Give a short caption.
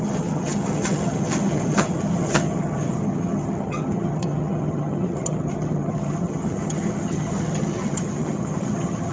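Steady low hum of refrigerated produce display cases in a grocery store.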